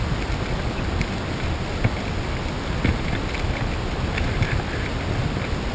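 Underwater ambience picked up by a camera in a waterproof housing: a faint, steady low rumble of moving water with scattered small clicks and knocks, the sharpest about one and a half and two and a half seconds in.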